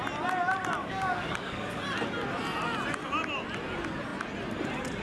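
Spectators and players shouting and calling over each other during a youth football match, several high-pitched calls rising and falling, over steady crowd chatter.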